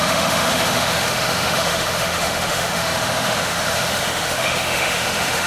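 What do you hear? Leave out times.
TYM T233 compact tractor's diesel engine running steadily at a constant speed while its rear backhoe is being operated.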